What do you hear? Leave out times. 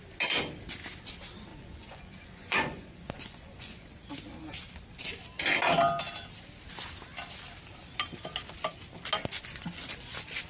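Steel tractor hitch parts clanking and knocking as the rear drawbar bracket and pin are handled and fitted by hand.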